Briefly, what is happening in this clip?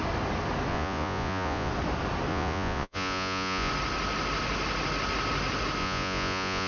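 Steady rumble of engines and traffic from idling emergency vehicles on a city street, broken by two brief dropouts.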